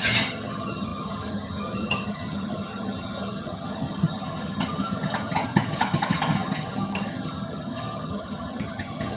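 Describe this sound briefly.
Metal spoon clinking and scraping against a glass mixing bowl while stirring and mashing deviled-egg yolk filling.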